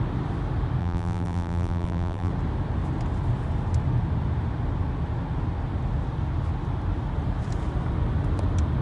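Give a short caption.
Steady road and engine rumble of a car driving in traffic, heard from inside the cabin while passing through a road tunnel.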